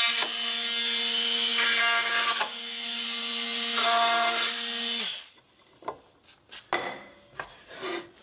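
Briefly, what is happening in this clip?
Milwaukee cordless oscillating multi-tool running steadily with a constant hum, its blade cutting through the wooden tabs of a walnut board in repeated short passes.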